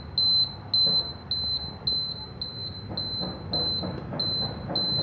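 Newly installed electric scooter buzzer giving a steady run of high-pitched beeps, about two a second, in time with the flashing turn indicator.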